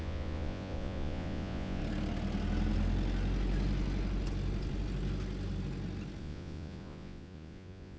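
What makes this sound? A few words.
truck engine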